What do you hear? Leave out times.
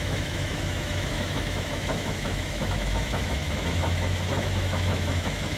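Heavy diesel machinery running steadily with a deep, continuous rumble: a wheel loader's engine working as it loads the tipper truck, over other diesel engines running.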